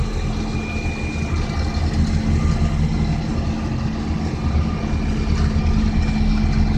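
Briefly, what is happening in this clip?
Heavy diesel engines of a Volvo asphalt paver and a dump truck running steadily.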